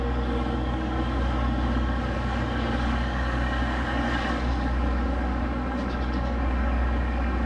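Kiro 47 diesel railcar idling steadily while standing at the platform.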